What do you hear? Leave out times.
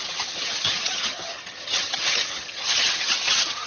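Dry leaves and twigs rustling and crackling in irregular bursts as someone moves through dry undergrowth and leaf litter.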